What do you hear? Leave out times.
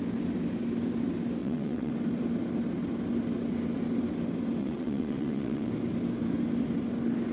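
Refrigerator compressor running with a steady hum and a constant low tone.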